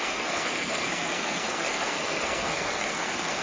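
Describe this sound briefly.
Spring water gushing from a long row of pipe spouts and splashing into a concrete channel: a steady rush and splash of many falling streams.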